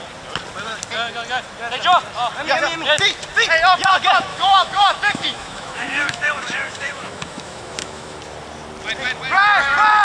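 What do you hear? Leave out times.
Soccer players shouting and calling to one another across the field.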